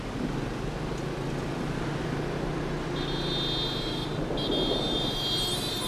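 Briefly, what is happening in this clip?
Motorbike engine and road noise in city traffic, heard from the pillion seat.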